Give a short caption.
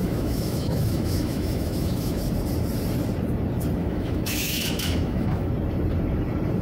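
Dry-erase marker drawing on a whiteboard.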